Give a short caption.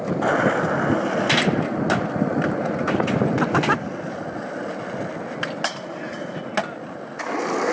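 Skateboard wheels rolling over concrete, with sharp clacks of the board striking the ground at intervals.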